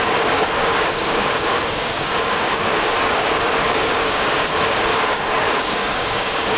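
Automatic steel-wire ring forming and welding machine running: a loud, steady mechanical noise with no clear rhythm.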